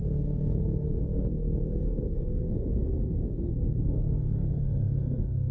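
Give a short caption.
Kawasaki Ninja 300's parallel-twin engine through a custom aftermarket exhaust, heard from on board while riding. Its pitch dips and climbs again several times as the throttle is eased and reopened.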